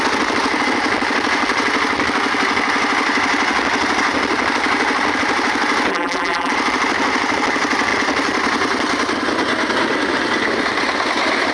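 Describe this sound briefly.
Single-cylinder diesel engine of a công nông farm truck running hard under way, a fast, even chugging heard up close beside the open engine.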